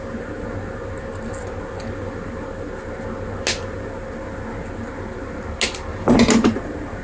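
Flush cutters snipping the wire leg of a Ni80 coil: one sharp click about three and a half seconds in, another about two seconds later, followed by a brief clatter.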